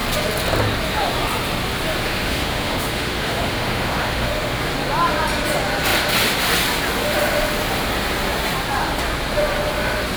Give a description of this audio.
Night market, In the bridge of the night market, Traffic Sound, Very hot weather